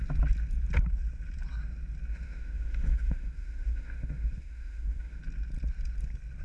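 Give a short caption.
Mountain bike descending a rough dirt trail, heard from a camera on the bike or rider: a steady wind rumble on the microphone with scattered knocks and rattles as the bike goes over roots and rocks.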